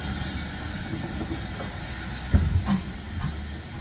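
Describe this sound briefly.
Ivatt Class 2MT 2-6-2 tank locomotive No 41241 getting under way, its exhaust beating slowly and unevenly over a steady hiss of escaping steam.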